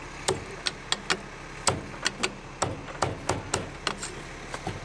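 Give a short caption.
Meat cleaver chopping crispy-skinned roast pork belly on a thick wooden chopping block.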